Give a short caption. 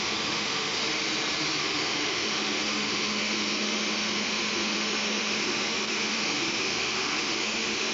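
Xiaomi Mi Robot Vacuum running as it cleans a hard floor: a steady whir of its suction fan and brushes with a low hum underneath.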